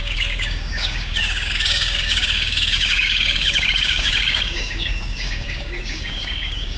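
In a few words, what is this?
birds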